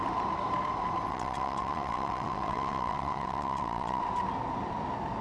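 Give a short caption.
Singapore MRT North-South Line train running at speed, heard from inside the carriage: a loud, steady rumble of wheels on rail with a droning tone over it.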